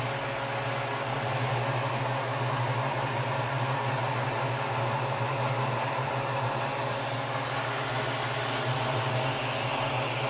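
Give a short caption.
Steady mechanical running noise with a strong low hum, unchanging throughout.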